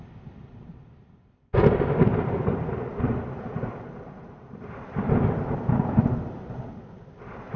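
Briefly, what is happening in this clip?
Thunder rumbling and dying away.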